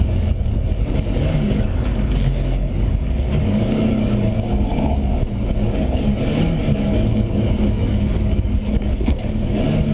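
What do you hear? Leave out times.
BMW E30 318is race car's four-cylinder engine running hard as the car is driven, its pitch rising and falling with the throttle and gear changes, heard from inside the stripped, roll-caged cabin along with tyre and road noise.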